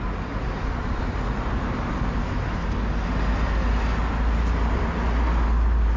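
City street ambience dominated by road traffic: a steady low rumble of passing vehicles that swells louder from about three and a half seconds in, easing off near the end.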